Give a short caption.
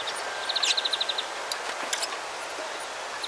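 Small songbirds calling.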